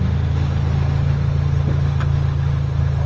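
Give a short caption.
Toyota Celica's 1.8-litre four-cylinder engine running at a steady idle, heard from inside the cabin as a low, even hum.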